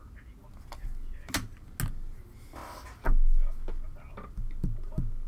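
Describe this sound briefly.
Desk handling noise: a few scattered sharp clicks and knocks.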